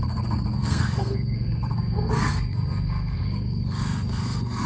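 Graphite pencil scratching across drawing paper in short strokes as lines are drawn, over a steady low hum.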